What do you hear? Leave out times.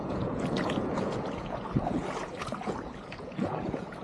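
Sea water rushing and foaming around a kayak pushing out through small surf. It eases off into the splash and drip of a double-bladed paddle stroking through calmer water, with many small splashes.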